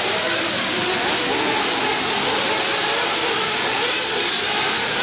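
Radio-controlled race cars running on a dirt track: a steady hiss of motors and tyres.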